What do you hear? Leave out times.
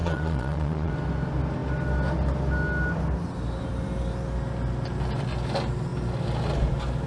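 John Deere 135G excavator's diesel engine running steadily as the machine travels.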